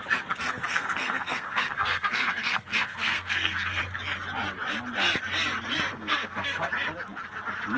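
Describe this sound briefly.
Ducks quacking continuously, many short rapid calls running together.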